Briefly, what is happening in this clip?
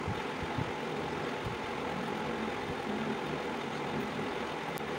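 Steady background rumble and hiss, like distant traffic or a running motor.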